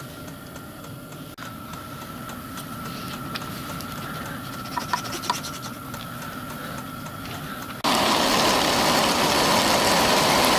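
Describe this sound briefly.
A milling machine runs with a faint steady whine.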